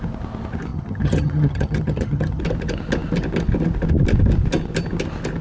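Hand ratchet wrench clicking at a few clicks a second as the nut holding the steering hub on the column is run down, with a couple of dull knocks about four seconds in.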